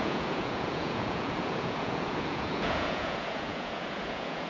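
Steady rushing of running water, starting suddenly.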